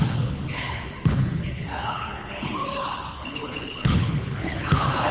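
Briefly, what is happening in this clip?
Volleyball rally in a gymnasium: a volleyball is struck and thuds on the hardwood floor several times as sharp hits, over players' shouts and calls echoing in the hall.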